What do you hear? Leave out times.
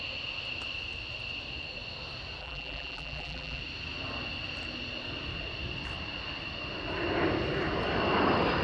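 McDonnell Douglas F-15 Eagle's twin Pratt & Whitney F100 turbofans: a steady high-pitched whine while the jet is still distant.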